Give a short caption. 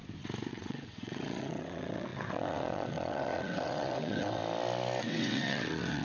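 Apollo 125cc pit bike's single-cylinder four-stroke engine revving hard and falling back again and again as the rider pops wheelies, its pitch climbing and dropping with the throttle.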